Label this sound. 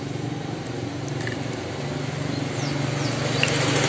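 vehicle engine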